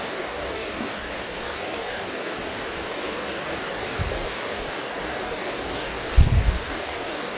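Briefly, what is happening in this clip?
Small forest stream running steadily over a shallow riffle, a constant rush of water.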